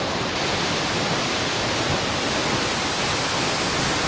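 Large mountain waterfall in heavy flow: a loud, steady rush of falling water, heard from close enough to be in its spray.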